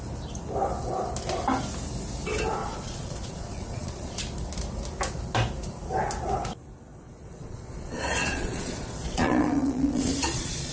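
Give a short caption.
Tri-tip steak sizzling as it sears on the grill grate of a Big Green Egg over a very hot charcoal fire: the direct-heat final sear of a reverse sear, browning only the outside. A few sharp clicks of stainless tongs against the grate come through the sizzle.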